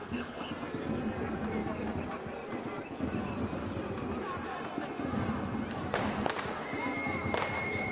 Soundscapes > Urban
Manifestation in Brussels / Siamo tutti antifascisti
13 th of February 2025, Brussels : national manifestation / demonstration for public services and purchasing power 13 février 2025, Bruxelles : manifestation / grève nationale pour les services publics et le pouvoir d'achat Recorded with Microphone = Sanken CMS-50 (MS) decoded in STEREO Recorder = Sound Devices MixPre 3 I REF = 25_02_13_13_04
streets, voices, demonstration